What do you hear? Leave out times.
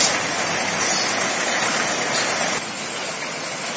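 Butter knife spreading strawberry jam across soft white bread, a steady soft wet scraping hiss.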